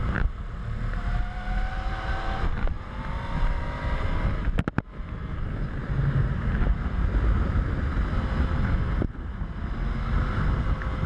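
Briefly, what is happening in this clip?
Motorcycle engine running under way.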